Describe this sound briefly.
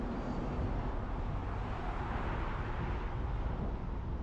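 Steady road and wind noise of a car driving, mostly a low rumble.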